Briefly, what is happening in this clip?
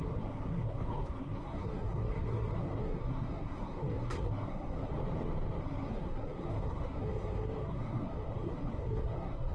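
Running sound heard inside a JR Hokkaido 721 series 3000-subseries electric train under way: a steady low rumble of the wheels and running gear.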